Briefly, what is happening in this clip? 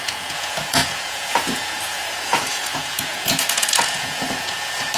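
Small plastic Lego pieces clicking and snapping as fingers press them together and handle them on a wooden tabletop: irregular sharp clicks.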